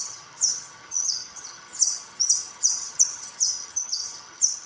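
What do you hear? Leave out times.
A caged white jilguero (finch) singing: a long run of quick, high, twittering notes.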